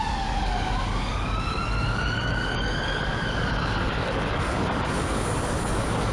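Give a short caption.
Emergency-vehicle siren wailing over city street traffic and crowd noise.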